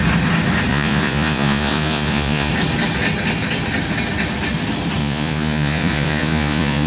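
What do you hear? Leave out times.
Freight cars of a Union Pacific manifest train rolling past close by, a steady heavy rumble with wheels clattering over the rails.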